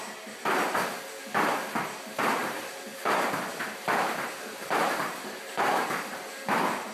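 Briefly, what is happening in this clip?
Heavy battle ropes slapping the floor mat.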